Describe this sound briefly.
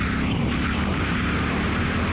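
Triumph Scrambler 1200's parallel-twin engine running steadily at cruising speed, with wind rushing over the microphone.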